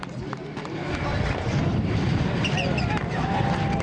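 Rallycross car engines running hard and drawing nearer, the noise growing louder from about half a second in, with voices in the background.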